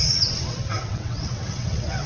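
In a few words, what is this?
macaque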